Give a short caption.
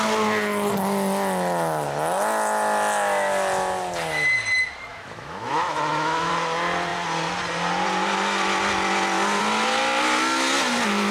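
Citroën C2 rally car driven hard. The engine revs climb, drop sharply at each gear change, and fall away as the driver lifts off for bends, several times over.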